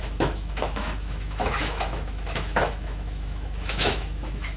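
A handful of irregular light clicks and knocks as the plastic back cover of an LCD TV is handled and fitted over the set, over a faint low hum.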